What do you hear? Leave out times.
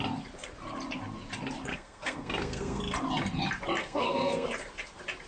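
An animal vocalising in low, repeated calls, mixed with many sharp clicks and knocks.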